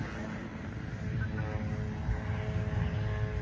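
Twin electric motors and 14x6 propellers of a Flex Innovations Twin Otter RC model plane running, a steady hum of several tones that sets in about a second in.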